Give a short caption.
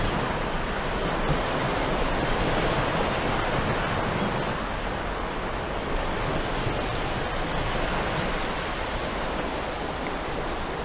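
Ocean surf washing on a rocky shore.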